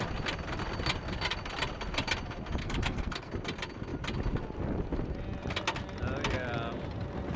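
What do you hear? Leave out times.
Wooden roller coaster's chain lift clattering rapidly under the train as it climbs the lift hill.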